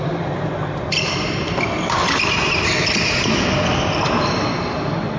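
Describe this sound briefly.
Badminton rally on a wooden indoor court.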